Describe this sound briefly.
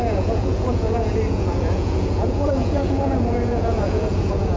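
Indistinct chatter of several voices in the background over a steady low hum.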